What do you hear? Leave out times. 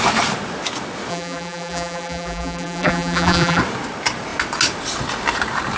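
A cloth rubbing over the painted body of a die-cast 1:18 model car as it is polished by hand, in soft stretches, with scattered small clicks and taps as the model is turned and set down on the work mat.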